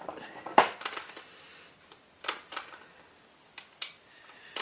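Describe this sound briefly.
Hammer blows driving a copper drift against a shaft in a lathe's feed gearbox.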